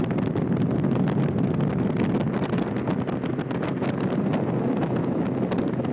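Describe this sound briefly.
Motorboat under way: its engine running steadily under the rush of water past the hull, with wind buffeting the microphone.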